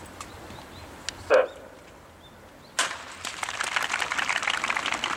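A starting gun cracks once about two and a half seconds in, and spectators immediately break into cheering and clapping as the sprinters leave the blocks. Earlier, about a second in, a single short shout rings out over a quiet background.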